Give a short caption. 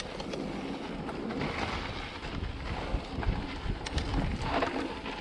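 Wind buffeting the microphone over the rumble and rattle of a mountain bike rolling fast down a dirt trail, with frequent knocks as it goes over bumps.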